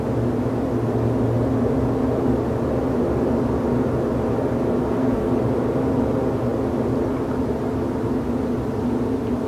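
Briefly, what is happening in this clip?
Steady low hum of a bathroom ceiling exhaust fan.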